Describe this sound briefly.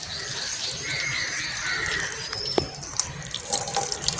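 Wet squelching and light splashing as hands squeeze and stir a grated mash in water in a steel bowl. Birds call repeatedly in the background with quick trills and short chirps.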